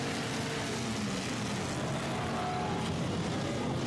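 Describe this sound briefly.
A pack of derby cars racing away at the green flag, many engines revving together, their pitches rising and falling as the cars accelerate and lift around the track.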